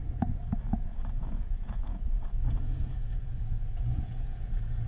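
Lifted Ram pickup truck driving up a sand dune, its engine running under load with a steady low rumble and a few short ticks on top.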